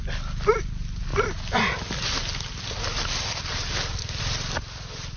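A dog barks four times in quick succession, about one and a half barks a second. From about one and a half seconds in, a long-handled hoe chops and scrapes into dry earth and grass.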